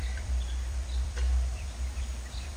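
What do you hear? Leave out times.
Outdoor ambience.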